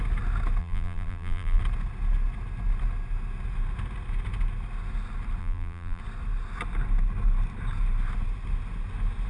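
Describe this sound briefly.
Motorcycle on the move heard from a helmet-mounted camera: a steady rush of wind over the microphone with engine and road rumble underneath.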